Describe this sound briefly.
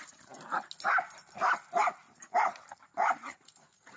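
Several dogs play-fighting and barking.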